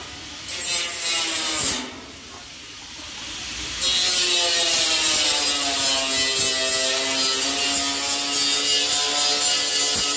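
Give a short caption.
Compressed-air paint spray gun spraying a motorcycle fuel tank: a loud hissing whistle at a steady pitch that sags slightly and recovers.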